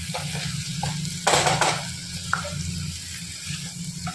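Wooden spatula stirring and scraping a thick cooked vegetable mash in a non-stick kadhai, with a low sizzle and a steady low hum underneath. There are a few short scrapes, and a louder one lasting about half a second comes about one and a half seconds in.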